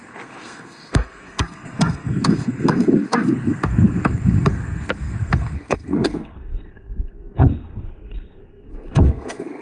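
Meat cleaver chopping raw meat and fat on a wooden chopping block, cutting it into small pieces: a run of sharp, irregular knocks, a few a second, starting about a second in.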